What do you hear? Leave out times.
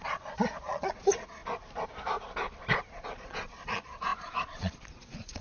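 Rottweiler digging in loose soil.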